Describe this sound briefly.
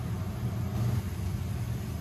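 Diced zucchini, carrot and onion frying in a pan and being stirred with a spatula, under a steady low mechanical hum.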